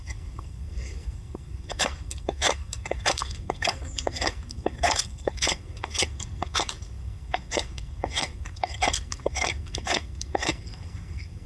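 A knife blade shaving the edge of a wooden cutting board: a series of short, crisp cutting strokes, about three a second, starting about one and a half seconds in and stopping near the end.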